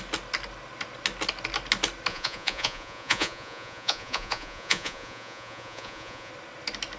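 Computer keyboard being typed on, quick irregular key clicks, a pause of nearly two seconds past the middle, then typing resumes near the end.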